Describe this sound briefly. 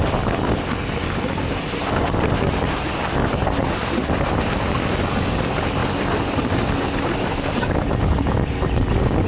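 Wind buffeting the microphone over the steady rush of a motorboat under way across open sea.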